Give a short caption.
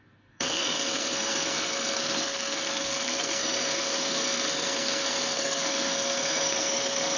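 Benchtop bandsaw running and cutting a 1/8-inch plywood gusset: a loud, steady whirr with a constant whine, starting and stopping abruptly.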